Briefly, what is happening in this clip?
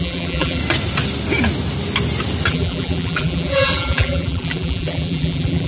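Noodles, bean sprouts and greens sizzling on a large flat frying pan as they are stir-fried, with many quick clicks and scrapes of a metal spatula against the pan.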